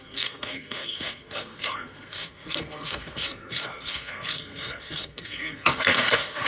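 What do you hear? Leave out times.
Hand-held nail file rasping back and forth across a false nail.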